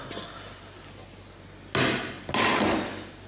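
Two cooking pots set down on a glass induction hob: two sharp knocks about two seconds in, half a second apart, the second with a short metallic ring.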